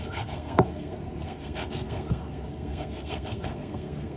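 Knife slicing through thick pomelo rind, a series of short scraping cuts with a sharp click about a second in.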